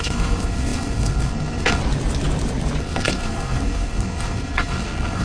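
Raw chicken drumsticks handled with gloved hands in a stainless steel bowl: a few light clicks and knocks, about four, as the pieces are turned against the metal. A steady low hum runs underneath.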